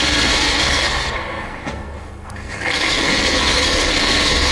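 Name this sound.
sewing machine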